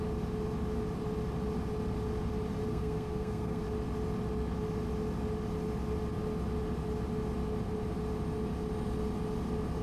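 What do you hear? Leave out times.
MAN NG 313 articulated city bus running steadily while under way: a constant low drone with a steady tone above it and no gear changes.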